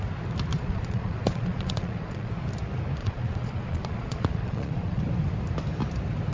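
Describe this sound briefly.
Irregular faint clicks and scrapes of a ferro rod being struck to throw sparks onto wood shavings, with small crackles as the shavings catch, over a low steady rumble.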